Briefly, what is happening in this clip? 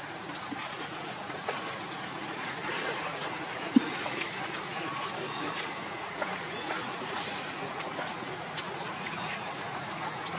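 Steady, high-pitched insect drone from a chorus of cicadas or crickets.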